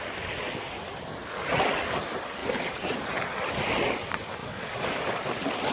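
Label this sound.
waves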